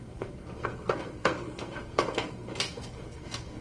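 A run of faint, irregular clicks from a screwdriver turning a screw out of the oven door's metal hinge bracket.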